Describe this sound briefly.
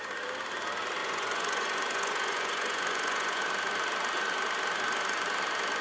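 Motor scooter engine running steadily, with a faint steady whine over it.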